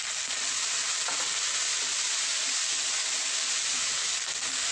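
Chopped onions, green chillies, curry leaves and crushed ginger-garlic sizzling in hot coconut oil in a metal pan as they start to sauté. A wooden spatula stirs them, with an occasional light click against the pan.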